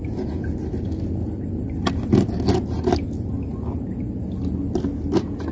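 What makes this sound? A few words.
clicks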